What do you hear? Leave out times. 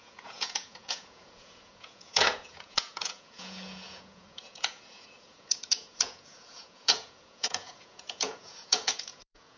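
Protective tape being peeled and plastic packing pieces pulled off a Silhouette Cameo 4 cutting machine.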